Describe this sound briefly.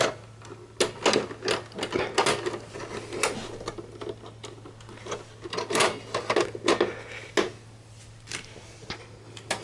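Irregular clicks, knocks and scrapes of a DVD drive's metal casing being worked into the drive bay of a Dell Optiplex 755 case.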